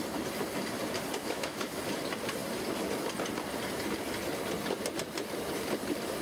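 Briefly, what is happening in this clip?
Baldwin 4-6-0 tank steam locomotive WD778 running, heard from its footplate: steady steam hiss and exhaust mixed with the clicking of the wheels over the rail joints.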